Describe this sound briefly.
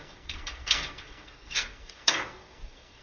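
Hand spline roller pressing spline and screen mesh into the channel of a window screen frame: irregular scrapes, creaks and clicks.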